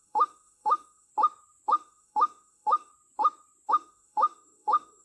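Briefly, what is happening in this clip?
White-breasted waterhen (ruak-ruak) calling.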